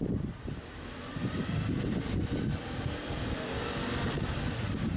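Exhaust of a Subaru Legacy B4 3.0R's EZ30 3.0-litre flat-six at the twin tailpipes, the engine revved up with a rising pitch and climbing loudness over a few seconds, easing off near the end.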